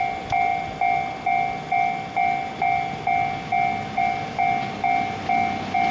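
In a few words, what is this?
crossing bell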